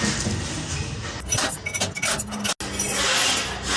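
Steel wire spokes clinking against each other and the metal hub as they are handled, with four sharp metallic clinks in the second and third seconds over low background noise.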